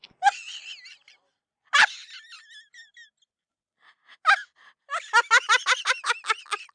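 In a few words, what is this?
laughter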